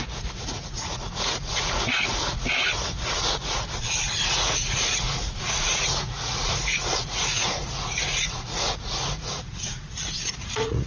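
Moulding sand being scraped and worked by hand and a small trowel around the sprue pins of a casting mould: irregular rubbing, scraping strokes, with a light knock or two near the end.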